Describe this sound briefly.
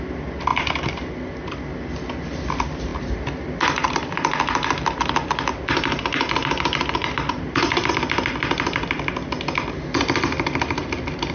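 Fast typing on a Corsair K65 mini mechanical keyboard with Silver linear switches: a dense patter of key clicks in runs, easing off briefly a few times between bursts.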